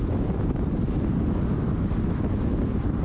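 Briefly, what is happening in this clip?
Wind buffeting the camera microphone: a steady low, fluttering rumble with no engine note or voices in it.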